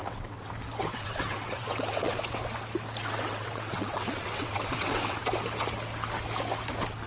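Irregular splashing in shallow water as a hooked snook thrashes at the surface near the shore, over a steady low hum.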